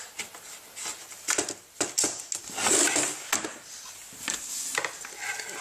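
Handling noise from a metal rack-mount power distribution strip being picked up and moved about on a workbench: scattered knocks and clicks, with a rubbing scrape about three seconds in.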